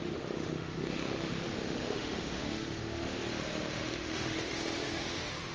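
Steady engine drone that swells about a second in and eases off near the end, as a motor passes.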